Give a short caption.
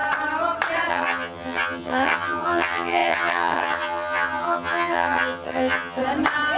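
A group of voices singing a Himachali Pahari Krishna bhajan, with rapid hand-clapping keeping time with the beat.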